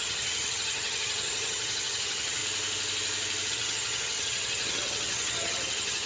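Steady low hum with a constant hiss, level and unchanging throughout.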